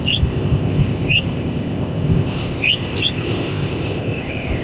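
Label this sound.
budgie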